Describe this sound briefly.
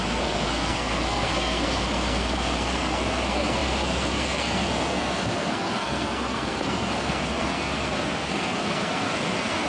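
Creek water rushing through a whitewater riffle: a steady, even rush.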